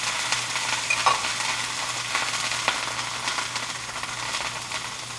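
Margarine-spread bread sizzling in a hot iron stovetop sandwich press over a gas flame, a steady hiss dotted with small crackles as the fat melts and pops. A steady low hum runs underneath.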